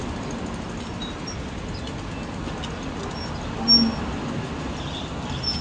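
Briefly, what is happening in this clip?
Steady low rumble of vehicle and engine noise.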